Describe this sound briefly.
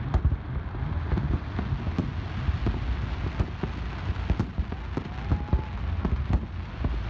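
Fireworks display: aerial shells booming continuously under a dense wash of crackle.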